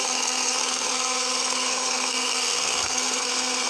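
Electric immersion blender's motor running at a constant speed, a steady whine, as its milk frother attachment whisks fat-free milk in a glass.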